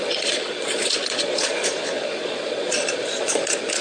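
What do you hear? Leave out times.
Stiff white paper handled and folded by hand.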